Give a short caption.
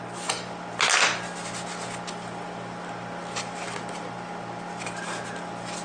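Handling noise of wire miter spring clamps and a small wooden frame on a workbench.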